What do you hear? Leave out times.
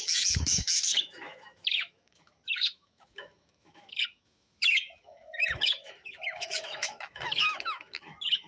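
Several pet budgerigars chattering and warbling.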